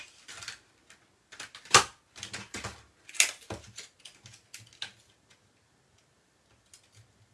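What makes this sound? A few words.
marker pens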